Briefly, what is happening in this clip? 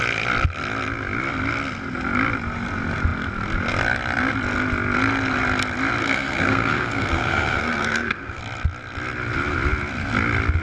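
Sport quad's engine running hard under race throttle, its pitch rising and falling with the revs, with wind rushing past the mounted camera.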